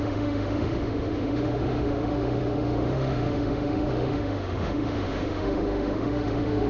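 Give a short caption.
KTM 690 Enduro R's single-cylinder four-stroke engine running at a steady, low-pitched pull. It has brief dips in level and a few knocks scattered through.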